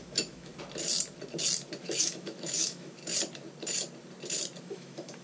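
Hand ratchet wrench clicking in about ten even back-strokes, roughly two a second, as it turns in a 17 mm bolt.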